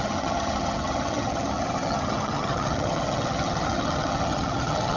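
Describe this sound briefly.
Single-cylinder diesel engine of a two-wheel power tiller running steadily as it works through a flooded paddy field.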